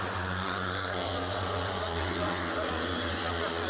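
Speedway motorcycle engines, 500 cc single-cylinder methanol-burning, running loudly with a fairly steady, slightly wavering pitch.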